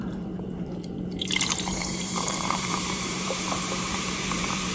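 Lime-flavoured sparkling water poured from a can into a glass, starting about one and a half seconds in, then a steady, fairly quiet fizzing hiss as the carbonated water splashes and bubbles.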